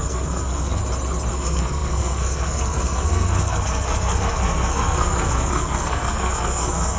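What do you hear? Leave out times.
JCB 210S backhoe loader's diesel engine idling steadily.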